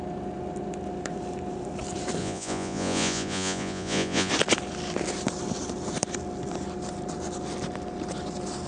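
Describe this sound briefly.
Inside a Heuliez GX 137L city bus.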